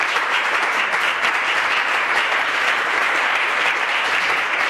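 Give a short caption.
An audience applauding after a talk: many people clapping together in a loud, dense, steady patter.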